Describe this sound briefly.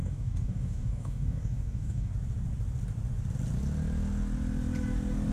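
Road traffic: passing car and motorcycle engines over a steady low rumble.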